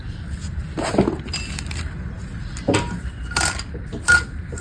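A few short, scattered clinks and knocks of parts and packaging being handled in a workshop, about five in all, the sharpest near the end, over a faint steady background hum.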